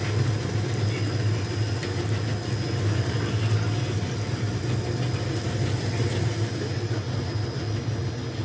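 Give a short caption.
Industrial fishing-net shredder running with a steady low hum as its toothed cutter shafts chew through nylon fishing net.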